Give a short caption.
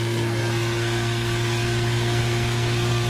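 A boat's outboard motor running under way at a steady cruising speed.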